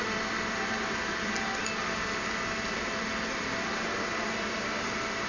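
Steady mechanical hum and hiss with a low drone, with a few faint clicks about one and a half seconds in.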